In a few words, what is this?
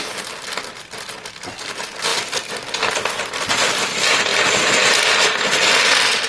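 plastic bag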